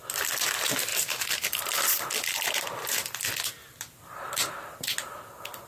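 Foil wrapper of a Pokémon TCG booster pack crinkling and tearing as it is ripped open and the cards are worked out of it, with a few sharp crackles in the second half.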